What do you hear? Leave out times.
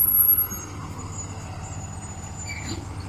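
School bus engine running low and steady as the bus pulls up.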